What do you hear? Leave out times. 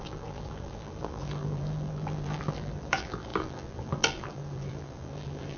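Metal utensil clinking and scraping against a cooking pot as saba bananas go into the pork puchero and it is stirred.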